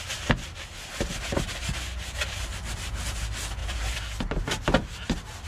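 Long-handled wheel well brush scrubbing inside a Corvette C6's wheel well, the bristles rubbing hard over the liner with repeated sharp knocks as the brush hits it. It sounds like the wheel well is being beaten.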